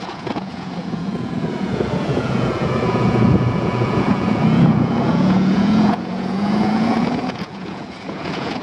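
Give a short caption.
Honda Pan-European ST1100's V4 engine running on the move, under a steady rush of wind and road noise.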